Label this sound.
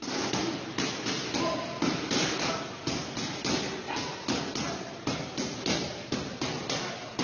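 punches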